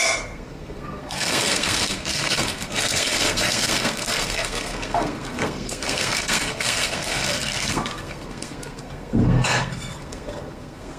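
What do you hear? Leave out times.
Wire whisk stirring cold milk and flour in a metal pot, its wires scraping and clinking against the pot in an irregular run of strokes.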